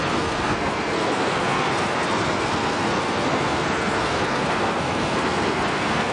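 Fast-flowing stream rushing over rapids: a loud, steady roar of white water.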